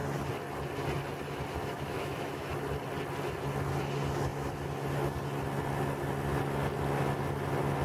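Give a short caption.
Ultralight aircraft's engine and propeller droning steadily in flight at an even pitch, with wind rushing over the microphone.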